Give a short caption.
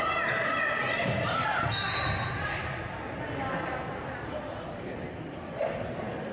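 Gymnasium sound during a basketball game: spectators shouting and talking, and a basketball bouncing on the hardwood court, all echoing in the large hall.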